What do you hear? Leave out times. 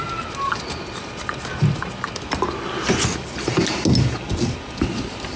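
Small clicks, taps and knocks of hand tools and plastic and metal parts being handled on an RC crawler's front axle and wheel.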